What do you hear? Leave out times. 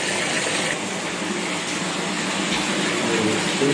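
Steady rush of running, splashing water from goldfish pond and tank water circulation.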